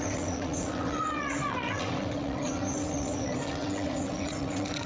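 A cat meows once about a second in, a short call falling in pitch, over a steady hum and faint high chirping.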